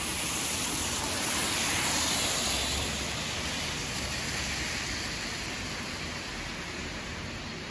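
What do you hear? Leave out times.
City street traffic on rain-wet roads.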